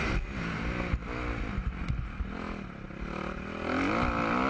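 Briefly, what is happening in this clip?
Dirt bike engine heard from the rider's helmet camera, revving up and dropping back over and over as the bike accelerates, shifts and slows through the track, with wind rushing over the microphone.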